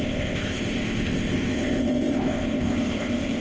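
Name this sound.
washing machine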